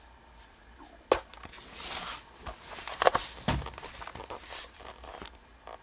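Camera handling noise and fabric rustling as the camera is moved and a person shifts under a fleece blanket: a sharp click about a second in, a stretch of rustling, then scattered clicks and a dull thump about three and a half seconds in.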